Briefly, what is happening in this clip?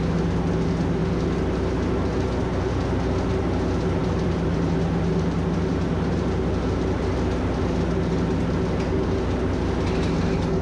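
Milking parlor machinery running: a steady, loud mechanical hum with a constant low drone and no breaks.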